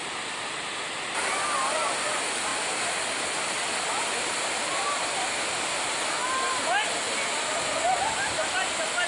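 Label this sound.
waterfall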